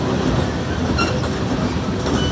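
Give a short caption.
Freight train's tank and hopper cars rolling slowly through a road crossing: a steady rumble with irregular clicks of the wheels over the rail joints.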